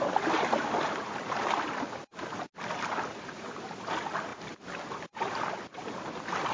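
Small waves lapping and splashing softly against the hull of a small outrigger boat drifting on the sea. The sound swells and fades unevenly and cuts out briefly a few times.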